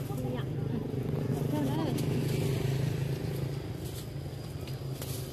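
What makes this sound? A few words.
motorcycle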